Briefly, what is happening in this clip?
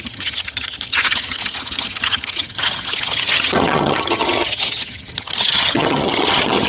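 Plastic Oreo biscuit wrappers being crinkled and torn open by hand.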